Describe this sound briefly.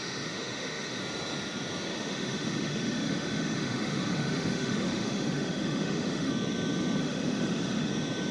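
Zipline trolley running down the steel cable.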